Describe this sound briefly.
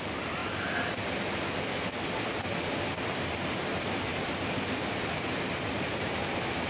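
A steady, dense chorus of cicadas buzzing high and continuously, over the even rush of flowing river water.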